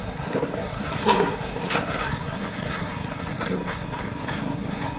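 Riding lawn tractor's engine running steadily at a constant pitch as it drives across grass towing a utility cart, with a few faint brief knocks.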